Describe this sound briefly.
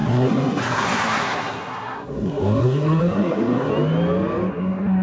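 Car driving and accelerating over a steady low hum.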